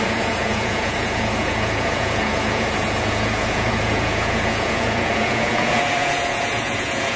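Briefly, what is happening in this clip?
Vertical band sawmill running and ripping an acacia log: a steady mechanical whir with a faint wavering whine.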